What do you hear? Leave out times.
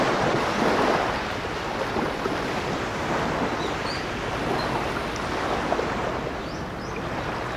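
Small waves of surf washing up over a sandy beach and draining back, a steady rush of foam and water that swells and fades several times.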